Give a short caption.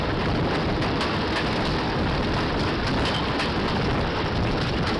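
English Electric Class 40 diesel locomotive D306 under way, its 16-cylinder engine running loud and steady, heard from the cab side window.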